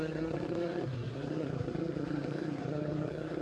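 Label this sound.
bus engine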